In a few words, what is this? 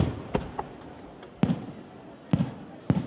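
fireworks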